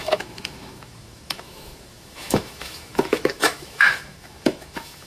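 Soft clicks and taps of gloved hands handling a plastic threadlocker bottle and a steel wheel stud: a few scattered small knocks, several coming close together a little past halfway.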